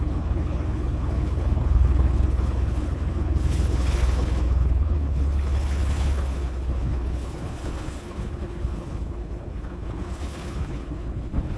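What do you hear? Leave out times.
A fishing boat's outboard engine runs under way, with wind buffeting the microphone and water rushing past the hull.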